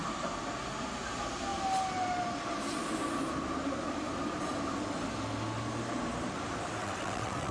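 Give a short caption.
Electric tram running past on its rails: a steady motor hum and wheel rumble.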